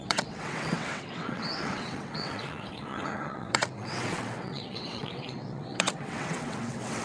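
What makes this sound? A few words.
birds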